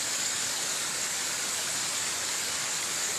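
Steady rush of river water running through stone-walled watercress terraces, spilling over the rock walls.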